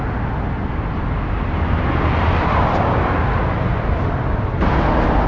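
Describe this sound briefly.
Street traffic going by steadily.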